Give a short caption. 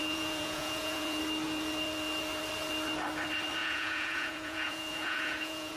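Handheld 21 V cordless electric air blower running steadily: a high motor whine over rushing air.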